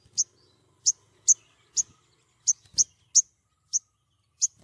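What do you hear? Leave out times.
Female olive-backed sunbird calling to attract a male.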